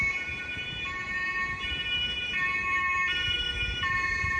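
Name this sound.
siren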